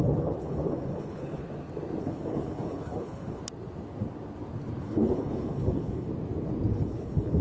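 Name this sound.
thunder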